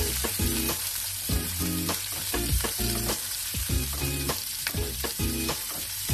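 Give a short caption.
Garlic cloves, green chilies and tomato sizzling in hot oil in a nonstick frying pan, with a spatula clicking and scraping against the pan as it is stirred.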